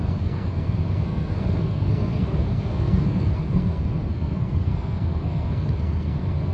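Scania K230UB single-deck bus heard from inside the passenger saloon while under way: the five-cylinder diesel engine running steadily, with tyre and road noise.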